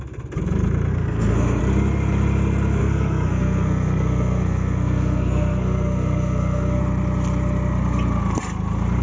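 Mahindra 265 DI tractor's three-cylinder diesel engine running steadily under load while pulling a cultivator through the soil. It comes in louder about half a second in and eases off a little near the end.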